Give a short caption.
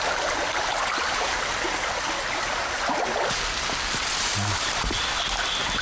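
Shallow stream water running, with small splashes and trickles as hands move through the water.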